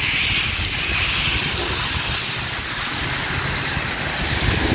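Wind buffeting the microphone: a low, uneven rumble with a steady hiss over it.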